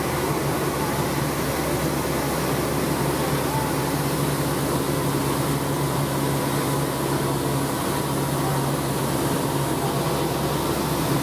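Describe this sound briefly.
Cessna 172's piston engine and propeller droning steadily in flight, heard inside the cabin.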